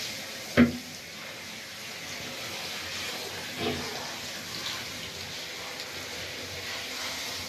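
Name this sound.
shower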